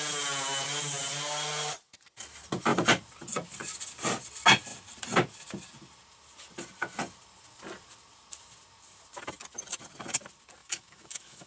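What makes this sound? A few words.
wood knocking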